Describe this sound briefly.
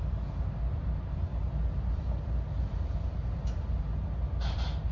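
Steady low rumble of a moving SEPTA Regional Rail train.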